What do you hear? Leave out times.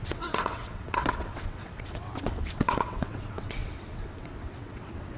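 A ball being hit back and forth and bouncing on a hard court in two rallies, each stroke a sharp pop.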